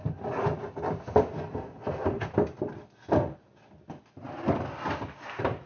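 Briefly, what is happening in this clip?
Wooden panels cut from a hollow-core door sliding, scraping and knocking against a wooden kitchen cabinet frame as they are pushed into place.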